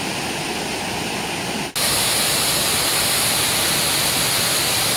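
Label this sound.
rapids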